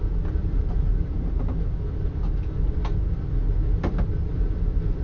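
Steady low room hum with a few faint scattered clicks, the sharpest about four seconds in.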